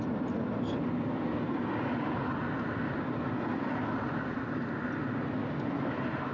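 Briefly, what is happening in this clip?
Steady engine and tyre noise of a Mercedes-Benz W124 cruising along a road, heard from inside the cabin.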